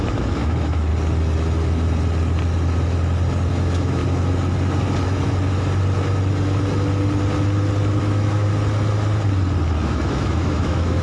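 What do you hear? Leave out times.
Engine and tyre noise heard from inside a Mercedes-Benz vehicle driving on a wet road.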